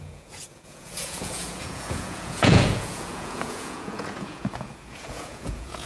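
A car door shutting with a single solid thud a little before halfway through, over faint rustling and handling noise.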